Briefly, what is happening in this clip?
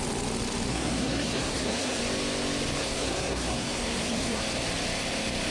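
Two supercharged engines of a modified pulling tractor running loud and hard, the pitch rising and falling as the tractor revs and launches off the line.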